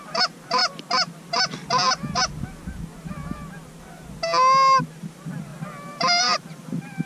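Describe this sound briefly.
Goose call blown in imitation of Canada geese.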